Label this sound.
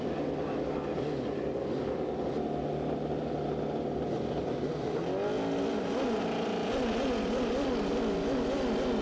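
motorcycle engine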